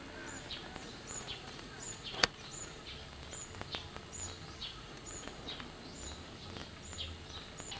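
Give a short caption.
Birds chirping.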